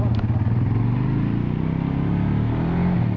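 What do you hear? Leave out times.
Suzuki sport quad's engine running close by.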